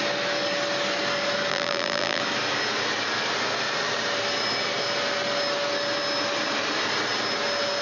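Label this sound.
vacuum cleaner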